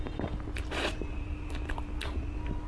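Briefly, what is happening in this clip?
Close-miked mouth sounds of someone eating soft cream cake: wet lip smacks and tongue clicks while chewing.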